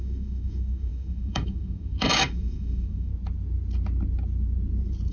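Light handling noises: a small click, then one short, louder clack about one and a half seconds in, followed by a few faint clicks.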